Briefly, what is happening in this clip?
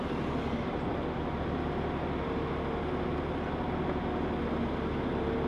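Liebherr R950 SME crawler excavator working: its engine and hydraulics run steadily, with the engine note shifting as it swings and digs while loading soil and stones into a Volvo articulated dumper standing by with its engine running.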